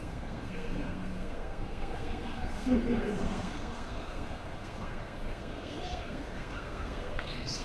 Centre Pompidou, Paris. Paris-Delhi-Bombay...
A soundwalk around the Paris-Delhi-Bombay... exhibition. Part 1